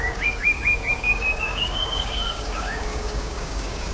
Harbour, Binga, Zimbabwe - sounds in Binga harbour...
...walking back up the way from the harbour, pausing a moment to listen to the many voices in the air… from the birds, the fishing camps a bit further up, the boats down at the lake...
October 2016